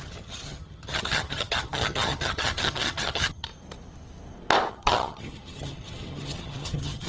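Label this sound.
paint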